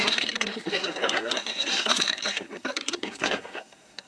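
Greased metal mainspring barrel cups of a Columbia Grafonola clockwork motor scraping and knocking against each other as they are handled, with many small clicks. It quietens shortly before the end.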